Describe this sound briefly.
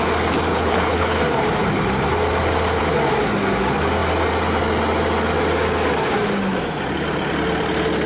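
Bobcat T650 track skid steer's Kubota V3307 turbo diesel running as the loader drives and turns.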